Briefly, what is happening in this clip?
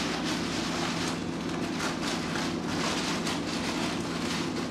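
Tissue paper rustling and crinkling irregularly as it is shifted about on the floor.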